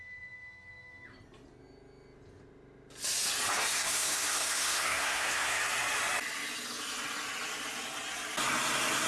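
Plasma cutter cutting steel plate: after a quieter machine hum, a loud steady hiss of the arc and air starts about two and a half seconds in, eases for a couple of seconds past the middle, then comes back up.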